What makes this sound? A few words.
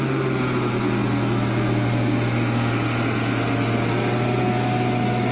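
hovercraft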